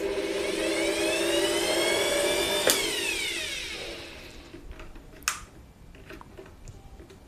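Electric air blower's motor starting at its minimum speed setting: a whine that rises in pitch as it spins up, then a click about two and a half seconds in and the whine falls as the motor winds down. Another single click follows a few seconds later.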